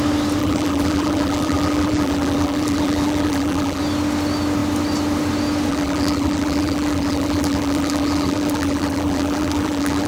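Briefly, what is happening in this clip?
An engine idling with a constant low hum, steady throughout.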